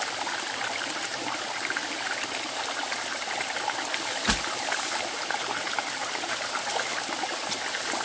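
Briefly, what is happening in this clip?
Steady running water, flowing or trickling.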